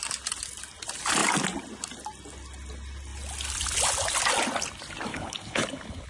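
Pool water splashing and sloshing as a leaf-skimmer net is swept through it, in several short bursts.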